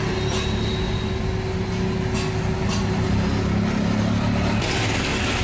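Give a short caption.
A vehicle engine idling: a steady low rumble that does not change pace.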